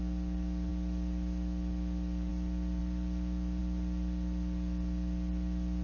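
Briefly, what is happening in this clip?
Steady electrical mains hum with a faint hiss, unchanging throughout: the soundtrack of a silent film with no recorded sound.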